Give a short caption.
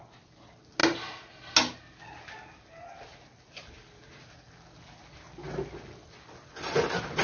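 Metal spatula scraping and knocking against a metal wok while tofu and mushrooms are stir-fried.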